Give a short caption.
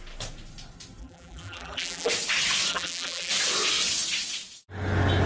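Water poured from a plastic bucket over a person for a bucket bath: a few drips and small splashes.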